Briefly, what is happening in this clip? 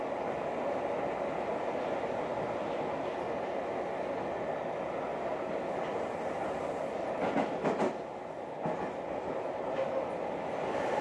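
Interior running sound of a Seibu 6000 series electric commuter train with a Mitsubishi SiC-VVVF inverter, travelling at speed. A steady hum of wheels on rail carries faint, gently drifting motor whine tones, with a few clacks over rail joints.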